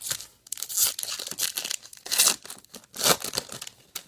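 Foil wrapper of a Topps Star Wars trading card pack being torn open and crinkled by hand, in several separate bursts that die away near the end.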